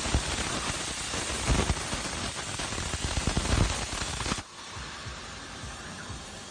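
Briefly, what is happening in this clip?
CNC plasma cutting torch cutting a metal tube.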